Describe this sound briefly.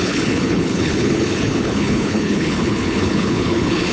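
A long freight train's cars rolling past on a curve: a steady rumble and clatter of steel wheels over the rail joints.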